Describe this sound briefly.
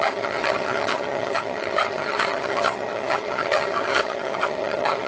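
A triple-start gear hob cutting the teeth of a worm wheel by free hobbing on a milling machine.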